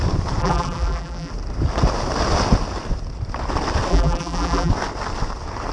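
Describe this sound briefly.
Wind rushing over an action camera's microphone and skis hissing and scraping over the snow during a fast downhill ski run.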